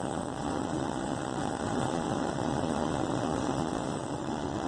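Steady engine and tyre noise of a vehicle cruising on a highway, heard from inside the cab.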